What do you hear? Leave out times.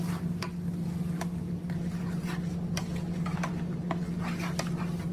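Long metal spoon stirring and scraping chopped onions and turmeric around a large aluminium pot, with irregular clinks and scrapes against the metal and the onions sizzling in oil. A steady low hum runs under it.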